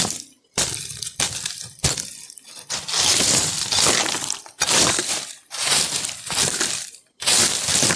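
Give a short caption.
Stones being moved by hand and knocking together in scattered sharp clinks. Later, a curved blade scrapes and hacks at stony soil and dry leaf litter in longer, rougher bursts.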